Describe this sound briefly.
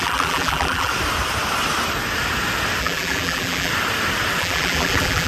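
Heavy rain pouring steadily onto a wet road and tree leaves, an even hiss.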